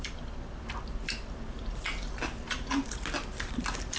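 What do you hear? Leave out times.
Close-miked eating sounds of jjajang (black-bean-sauce) food.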